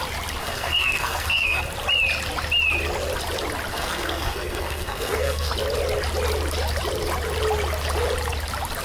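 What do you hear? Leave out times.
A stream trickling and gurgling steadily.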